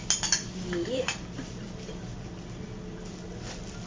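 A spoon clinking and scraping against a jar and dishes while pizza sauce is scooped and spread: a quick cluster of sharp clinks in the first half second and a couple more around a second in.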